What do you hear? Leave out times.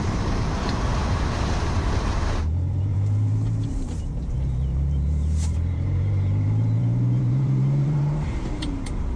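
Twin-turbo Nissan 300ZX's 3.0-litre V6 heard from inside the cabin, accelerating through the gears with a manual gearbox. Its note climbs, drops at each upshift and climbs again.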